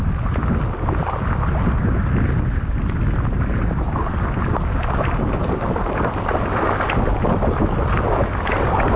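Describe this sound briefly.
Wind buffeting the microphone, a steady loud rumbling noise, while out on the water in an inflatable kayak, with a few short faint ticks or splashes.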